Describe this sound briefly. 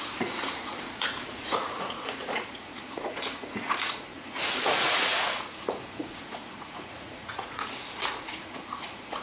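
A person chewing and biting pizza with the mouth close to the microphone: irregular wet mouth clicks and smacks throughout, with a few longer rustling breaths or swallows.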